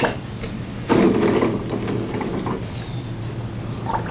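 Large plastic syringe's plunger pushed down its barrel, forcing oil through a spin-on oil filter on a test manifold. A few clicks at the start, then a rough rubbing creak for a second or two.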